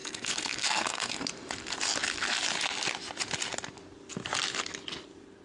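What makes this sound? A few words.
card pack wrapper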